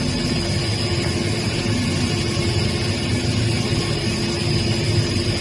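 Robotic belt grinding machine running: a steady mechanical hum and rumble with a faint constant high whine, unchanging throughout.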